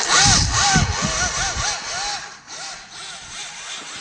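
RC snowmobile's electric motor whining, rising and falling in pitch about three times a second as the throttle is pulsed, over the hiss and rumble of the track churning snow. The sound fades in the second half as the sled moves away.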